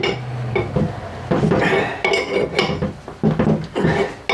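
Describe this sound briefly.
Steel wrench clinking against the screw and frame of a C-frame bushing press as it is cranked in short strokes, forcing a bushing into a steel lower control arm as the fit gets tight.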